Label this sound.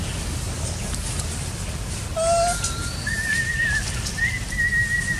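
animal call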